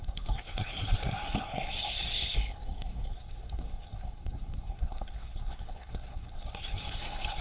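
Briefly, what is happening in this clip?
A scuba diver breathing through a regulator underwater.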